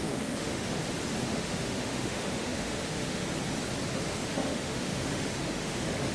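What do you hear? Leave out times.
Waterfall plunging through a narrow rock gorge into a pool: a loud, steady rush of falling and churning water that never lets up.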